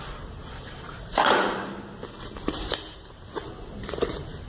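Small cardboard box and its paper contents being handled: a brief sharp rustle about a second in, then faint taps and light rustling.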